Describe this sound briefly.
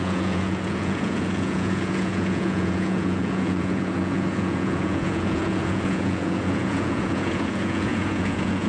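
Kubota DC70 Plus combine harvester running steadily under load while cutting and threshing rice: a loud, even engine drone with the machinery's churn.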